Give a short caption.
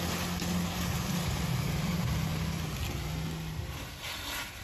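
Pork pieces sizzling in hot fat in a wok, with a few sharp clicks of chopsticks against the pan as they are turned.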